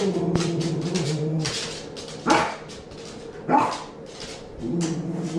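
Grey curly-coated dog vocalising in frustration: a long, drawn-out whining call, then two short sharp barks about a second apart, then another long whine near the end.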